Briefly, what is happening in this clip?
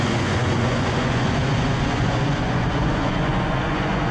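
Airbus A330-200 jet airliner's twin GE CF6-80E1 turbofans at takeoff power as it climbs out and passes close overhead.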